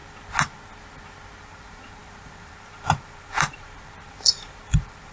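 Computer mouse button clicking: six short clicks in three pairs, the two clicks of each pair about half a second apart, the last pair fainter.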